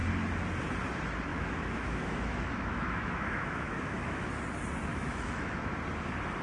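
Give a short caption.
Steady roar of motorway traffic, the tyre and engine noise of cars passing at speed, with a deeper rumble swelling up several times as vehicles go by.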